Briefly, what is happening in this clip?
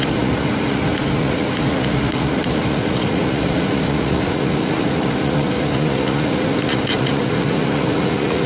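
Kitchen knife slicing tomatoes on a wooden cutting board.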